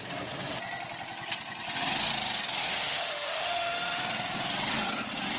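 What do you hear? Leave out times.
Small motorcycle engine of a three-wheeled mototaxi running steadily under way, heard from the passenger seat behind it.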